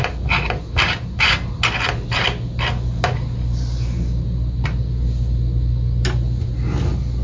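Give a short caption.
2.5 mm hex key clicking and scraping in small screw heads on a metal plate as the screws are turned out: irregular sharp clicks, coming in quick runs, over a steady low hum.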